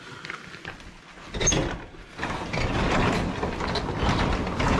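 A door clatters open about one and a half seconds in, then a steady rush of storm wind and freezing rain.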